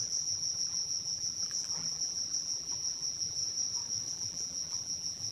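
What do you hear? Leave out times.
Insect trilling steadily: one continuous high-pitched, finely pulsing trill.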